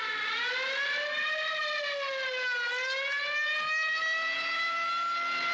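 Siren wailing, its pitch slowly falling and rising in long sweeps, ending on a long rise.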